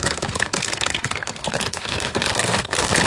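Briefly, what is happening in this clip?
Close handling noise: irregular crinkling and rustling as a jumbo squishy toy is squeezed and rubbed against the phone, in spells with brief pauses.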